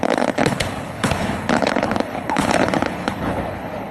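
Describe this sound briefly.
Aerial firework shells bursting in a display.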